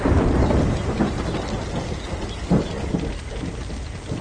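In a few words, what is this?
thunder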